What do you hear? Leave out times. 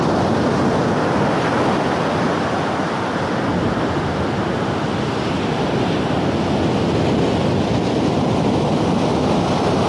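Ocean surf washing steadily onto a sandy beach.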